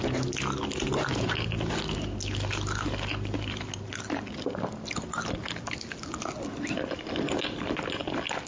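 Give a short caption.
Close-miked eating: a person biting and chewing mouthfuls of gravy-covered poutine fries, with many small mouth clicks throughout.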